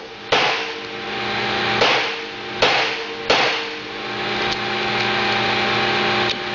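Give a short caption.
Hammer striking a cold chisel against the steel wear ring on a Cone Drive reducer's worm shaft.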